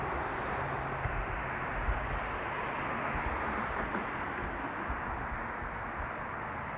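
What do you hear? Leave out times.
Steady traffic noise from passing vehicles, swelling slightly.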